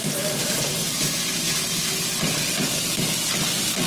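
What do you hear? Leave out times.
Ground turkey sizzling in a skillet while a slotted spatula stirs and breaks it up, with scattered sharp taps and scrapes of the spatula against the pan.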